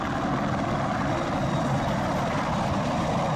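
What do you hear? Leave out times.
Airbus AS355F2 Ecureuil 2 twin-turbine helicopter with two Allison C20F turboshafts, running steadily and loudly as it lifts off into a hover and climbs away, with a thin high turbine whine over the rotor noise.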